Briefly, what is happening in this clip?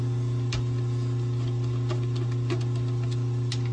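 Screwdriver clicking and scraping against the screw terminals of a contactor in an AC electrical panel as the compressor wires are loosened and disconnected: scattered sharp clicks.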